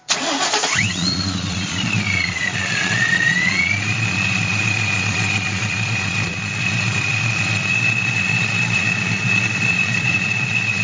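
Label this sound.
car engine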